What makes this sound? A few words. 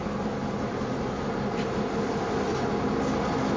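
train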